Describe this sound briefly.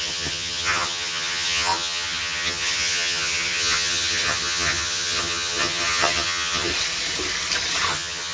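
Chicken pieces sizzling in hot oil in a wide metal curry pan, stirred and turned with a wooden spatula that scrapes against the pan.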